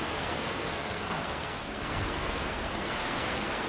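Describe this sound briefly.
Strong wind rushing through a leafy tree canopy, the leaves rustling in a steady hiss that swells in gusts a few times.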